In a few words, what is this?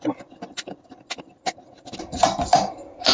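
drain stopper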